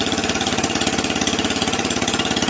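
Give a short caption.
Engine of a water pump draining a fish pond, running steadily.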